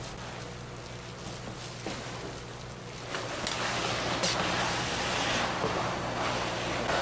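Seaweed stems being stir-fried in a pan: a steady sizzle with a spatula clacking and scraping against the pan, louder from about three seconds in. Before that there is softer rustling of the stems being tossed by gloved hands. A steady low hum runs underneath.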